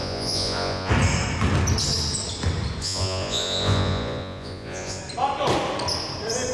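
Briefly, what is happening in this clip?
Indoor basketball game sounds echoing through a large hall: the ball bouncing on the hardwood court amid players' voices calling out on the floor.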